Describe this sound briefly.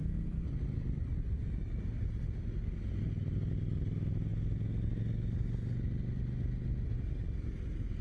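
KTM 790 Duke's parallel-twin engine running under way in third gear.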